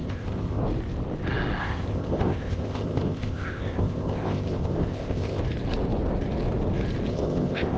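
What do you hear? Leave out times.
Steady rushing noise of a mountain bike being ridden fast over a dirt trail, wind buffeting the action camera's microphone, with frequent short clicks and rattles from the bike over bumps.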